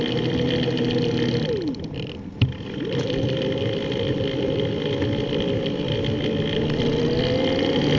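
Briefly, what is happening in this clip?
Electric assist motor on a recumbent trike whining under power. The whine winds up in pitch, holds.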